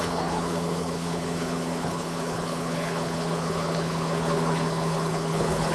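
FS E 656 electric locomotive standing at the platform, its equipment humming steadily over a low rumble. A higher tone in the hum fades out about four and a half seconds in.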